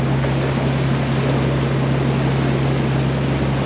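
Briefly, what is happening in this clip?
A boat's engine running with a steady hum at sea.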